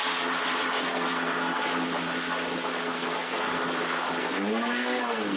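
Small model engine spinning a propeller, running at a steady pitch, then revved up and back down twice near the end.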